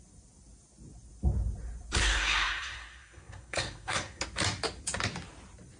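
Single unsuppressed shot from a Norinco .22 LR rifle firing SK Standard Plus subsonic ammunition: one sharp crack about one and a half seconds in with a short ring after it, preceded by a dull thump. About a second later comes a quick run of metallic clicks as the bolt is worked to eject the case and chamber the next round.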